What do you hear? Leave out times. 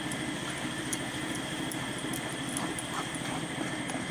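Ground maize paste roasting in a kadhai on a gas stove, giving a steady noise, with a few light clicks and scrapes from the wooden spatula as it is stirred.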